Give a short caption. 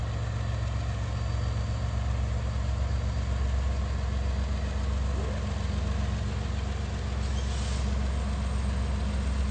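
Diesel locomotives of a Canadian Pacific freight train led by an SD70ACU, their EMD 710 two-stroke engines making a steady low rumble, with a few brief hisses.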